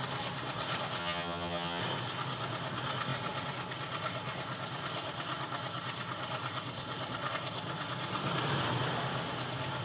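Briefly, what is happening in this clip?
Moving passenger train heard from inside a coach at an open window.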